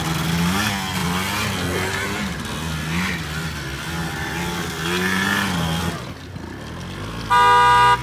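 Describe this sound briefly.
Quad ATV and pickup truck engines revving in the snow, pitch rising and falling.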